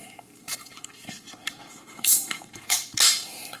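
Aluminium beer can being cracked open: after a couple of seconds of faint handling ticks, a short hiss, a click and a sharp crack of the pull tab come near the end.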